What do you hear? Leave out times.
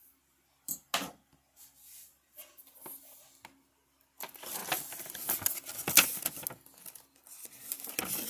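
Clear plastic packaging tray and box being handled.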